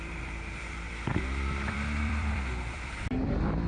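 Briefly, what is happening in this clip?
Outboard motor of a small open boat running at speed through chop.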